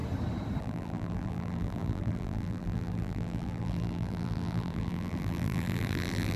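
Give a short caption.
Road traffic: engines running and tyres on the road.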